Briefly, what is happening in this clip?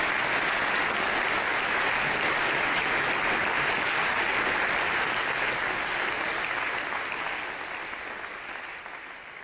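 Audience applauding.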